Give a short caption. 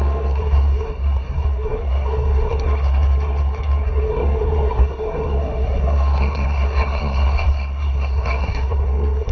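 Wind buffeting a GoPro's microphone and the tyre noise of a mountain bike rolling fast down an asphalt road, a loud, steady rush with a deep rumble. A faint whine slides slowly up and down in pitch over it.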